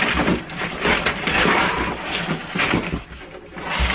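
Hands rummaging in a box of packaged fishing lures: irregular crackling rustles and light knocks of packaging being handled.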